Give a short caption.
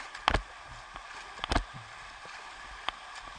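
Kayak in broken surf: a steady rush of foaming whitewater.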